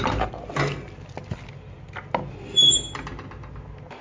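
Cooking spoon stirring thick vegetable soup in a pot: soft wet scrapes and knocks, then a sharp metallic clink with a brief ring about three seconds in, the loudest sound.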